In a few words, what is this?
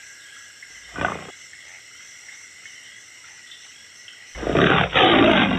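lion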